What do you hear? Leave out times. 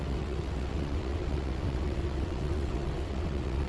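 City bus running along the road, heard from inside the cabin: a steady low engine and road rumble with a faint even hum over it.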